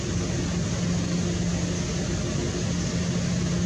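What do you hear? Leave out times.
Steady mechanical hum: a low drone holding one pitch over an even hiss, like a motor or engine running.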